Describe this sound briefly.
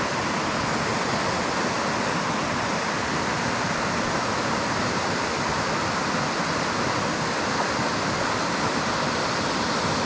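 Steady rush of flowing river water.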